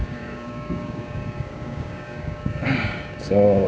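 A steady electrical hum with several thin high tones in a small room during a pause in speech; a man says "So" near the end.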